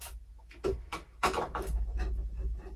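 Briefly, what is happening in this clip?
Screwdriver turning out the fixing screws of an internal lever door handle: irregular small clicks and scrapes.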